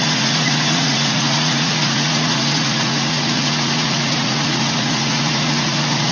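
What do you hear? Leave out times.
Farm machine's engine running steadily at a constant speed.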